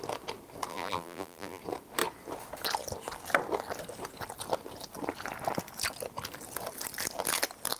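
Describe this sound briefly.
Close-miked eating of black tiger shrimp: wet chewing, and the crackle of the shell being pulled apart and peeled by hand.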